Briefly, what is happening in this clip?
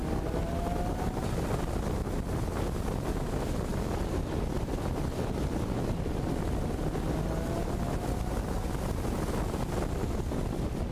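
A 2016 Subaru WRX's turbocharged 2.0-litre flat-four under hard acceleration.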